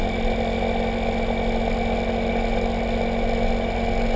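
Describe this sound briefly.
Motorcycle engine running steadily at road speed, its note rising and falling a little, under low wind rumble and tyre noise picked up by a camera mounted low by the front wheel. A few brief louder bumps come through along the way.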